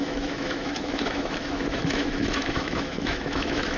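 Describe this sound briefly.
Mountain bike being ridden over a trail.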